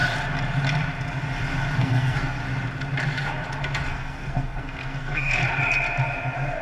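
Ice hockey play heard from behind the net: skates scraping on the ice and sharp clacks of sticks and puck, over a steady low rink hum.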